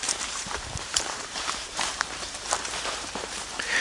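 Footsteps of people walking over dry, weedy garden ground: soft, irregular scuffs and crunches.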